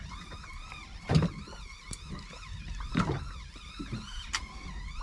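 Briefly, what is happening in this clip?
A boat's engine running with a steady low hum, with a handful of scattered knocks and thumps.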